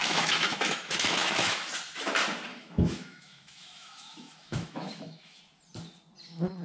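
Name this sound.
aluminium foil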